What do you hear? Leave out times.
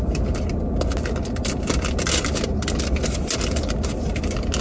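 Steady low rumble of a running car heard from inside the cabin.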